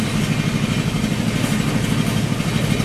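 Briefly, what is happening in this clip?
Express train running on the track: a steady low rumble with a faint hum.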